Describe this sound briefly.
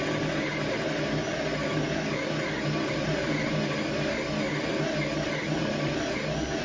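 Einhell TE-CD 18/40 18 V cordless drill, brushed motor and two-speed gearbox, running steadily under load as it bores a hole into a thick block of wood.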